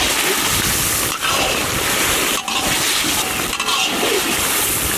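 Crab curry sizzling and bubbling in a large kadai as a ladle stirs it, a steady frying hiss that breaks off for an instant several times.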